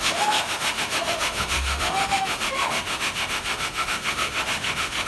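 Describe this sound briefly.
An apple being grated on a stainless steel hand grater.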